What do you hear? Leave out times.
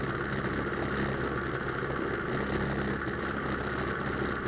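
Pietenpol Air Camper's engine and propeller running steadily in flight, with heavy wind rush over a camera mounted outside under the wing.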